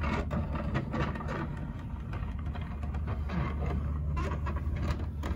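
Wooden board being turned by hand on a wooden tabletop, giving irregular light scrapes and knocks of wood on wood over a steady low hum.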